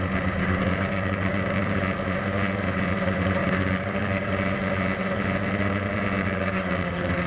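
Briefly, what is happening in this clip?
Blade 350 QX3 quadcopter's brushless motors and propellers whining steadily in flight, heard from the camera mounted on the drone. The pitch dips and rises a few times as the throttle changes.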